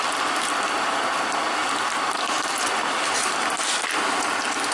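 Soft wet squishes and light clicks of hands rolling a raw marinated chicken breast around carrot, eggplant and cheese sticks on a plastic cutting board, over a steady background hiss.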